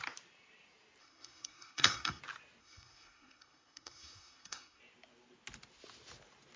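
A few light clicks and knocks of hands working on a tabletop, the loudest cluster about one and a half seconds in.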